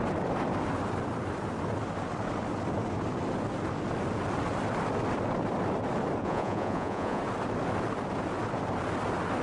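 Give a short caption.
Steady road and wind noise from a moving car, heard from inside the car.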